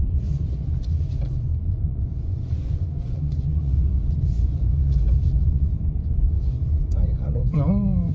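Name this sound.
car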